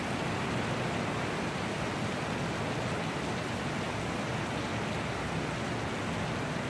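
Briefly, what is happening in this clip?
Heavy tropical downpour: a loud, steady hiss of rain pouring down.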